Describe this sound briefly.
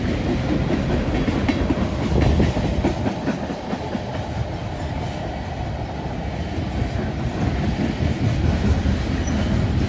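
Freight train tank cars rolling past close by: a steady rumble of steel wheels on the rails with repeated clickety-clack.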